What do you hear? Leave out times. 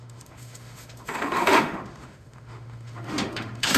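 Steel tie-down chains rattling and clanking as they are pulled free from a load on a flatbed trailer and gathered up by hand, in four separate bursts.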